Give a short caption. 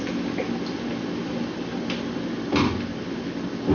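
Crushed tomatoes being poured from a container into a pot of sautéed vegetables.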